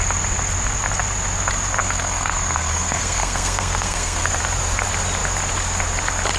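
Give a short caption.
An insect calling in one steady, unbroken high-pitched note, over a low rumble, with faint scattered light ticks.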